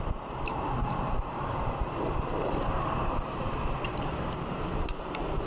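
Steady street traffic noise, with a few short, sharp clinks.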